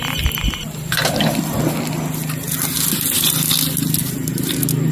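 Hands working through a wet nylon cast net lying on grass, picking out small fish: irregular rustling with scattered small clicks, over a steady low hum.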